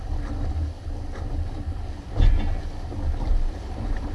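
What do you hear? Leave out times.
Wind buffeting the microphone in a heavy, uneven rumble over the rush of water along the hulls of a Hobie Tandem Island sailing trimaran under way, with a sharper splash now and then.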